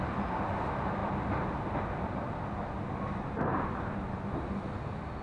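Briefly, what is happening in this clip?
Electric commuter train running, heard inside the carriage.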